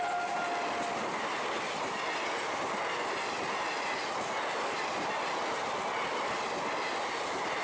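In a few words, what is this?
train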